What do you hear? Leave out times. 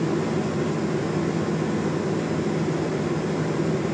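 Cabin noise of a Cessna P210 Centurion in flight: the turbocharged six-cylinder piston engine and propeller make a steady, even drone, heard inside the cabin.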